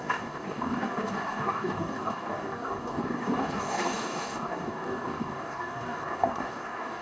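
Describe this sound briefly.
Underwater ambience picked up by a diver's camera: a continuous hiss and fine crackle of the water with low bubbling surges.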